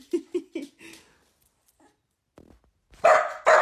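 Dachshund barking: a few short, soft yips in the first second, a pause, then two sharp barks near the end.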